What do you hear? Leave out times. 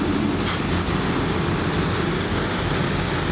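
A loud, steady engine drone with a low hum, from a motor running continuously at the fire scene.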